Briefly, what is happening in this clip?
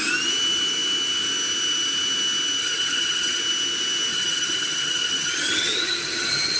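JetFan 110 electric ducted fan, with a 780KV motor on a 14S pack, spooling up on a ground run-up after a brief tone. It gives a rising whine that settles into a steady high-pitched whine.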